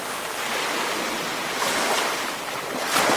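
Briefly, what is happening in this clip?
Storm-surge waves of the Baltic Sea washing over and breaking against a flooded quay, with rushing and splashing water. The water comes in repeated surges.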